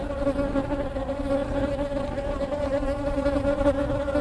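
Honey bees buzzing: a steady hum that holds the same pitch throughout.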